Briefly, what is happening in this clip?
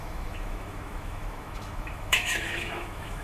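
Sweet potato balls deep-frying gently in oil at a low temperature of about 130 °C in a wok, a faint steady sizzle.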